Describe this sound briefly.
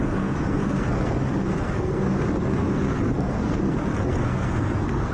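Small motorboat's engine running steadily under way, a constant low drone mixed with wind buffeting the microphone and water rushing past the hull.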